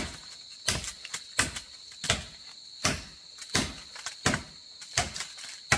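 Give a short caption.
Sharp chopping blows into green bamboo: a few scattered strikes.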